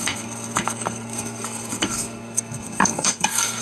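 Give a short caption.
Folding Opinel knife carving a wooden spoon by hand: irregular short cuts and scrapes of the blade shaving off wood.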